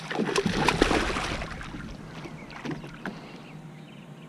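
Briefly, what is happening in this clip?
A hooked bass thrashing at the surface beside the board.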